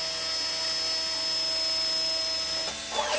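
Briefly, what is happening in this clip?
3D printer's stepper motors whining as the build plate moves on its lead screw over a steady fan hum.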